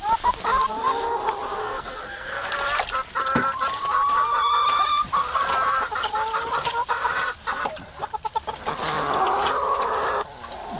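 A flock of hens clucking and calling over one another, with one longer drawn-out call about four seconds in.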